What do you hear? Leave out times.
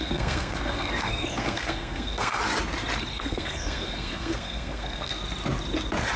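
Fork and knife scraping and clicking against a polystyrene foam takeaway container as food is cut and scooped up, in scattered short strokes.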